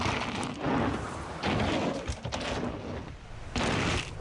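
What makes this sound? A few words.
mountain bike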